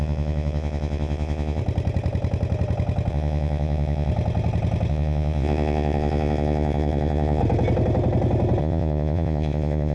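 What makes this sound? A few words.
tractor engine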